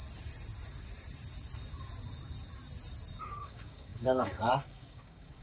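Insects keeping up one steady, high-pitched drone, with a short burst of human voice a little past the middle.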